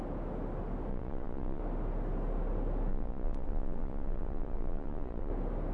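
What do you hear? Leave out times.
Seaside ambience: a steady rush of wind and sea with a deep constant rumble underneath.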